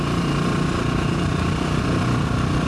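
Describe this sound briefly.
Motorcycle engine running steadily as the bike is ridden.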